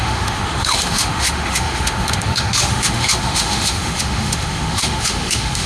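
A raccoon crunching ring-shaped cereal taken from a hand: a run of sharp, irregular crackly clicks, several a second, starting about half a second in, over a steady low rumble.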